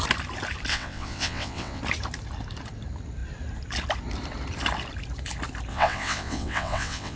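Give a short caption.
Sloshing and splashing in shallow muddy water as someone gropes for fish by hand and wades through it, with many scattered sharp clicks and knocks.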